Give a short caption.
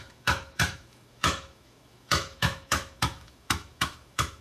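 Hard-boiled eggshells being cracked by quick taps against a hard surface.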